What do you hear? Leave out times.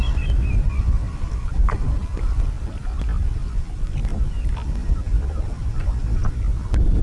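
Steady low wind rumble on the camera microphone over a kayak on choppy shallow water.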